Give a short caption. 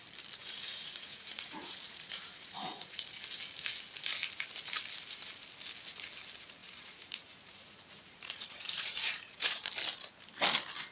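A small plastic bag crinkling as it is squeezed and shaken to sprinkle loose rhinestones onto a plastic-film sheet, with the light clicking of scattering stones.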